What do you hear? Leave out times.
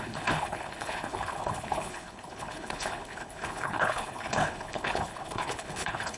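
A black spatula stirring turkey stew in a stainless steel pan: irregular scrapes and knocks of the utensil against the pan, over a faint bubbling of the simmering sauce.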